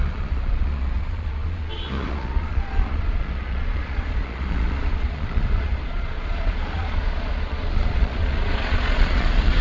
Taojiang Road, Shanghai - Walking on the street
Follow the footsteps, Walking on the street, In the bus station, erhu sound, Construction site sounds, Binaural recording, Zoom H6+ Soundman OKM II
Shanghai, China